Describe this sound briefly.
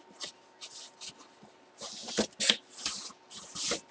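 Hands opening a small cardboard box and unwrapping a baseball from its wrapping: irregular rustling and crinkling.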